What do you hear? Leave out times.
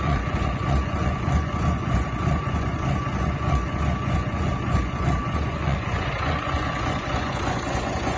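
FPT Iveco N60-400 six-cylinder marine diesel engine idling just after starting, with a steady, even beat of firing pulses.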